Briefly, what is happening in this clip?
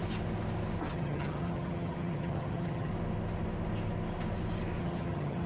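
Mercedes-Benz Citaro C2 Hybrid city bus standing with its diesel engine idling.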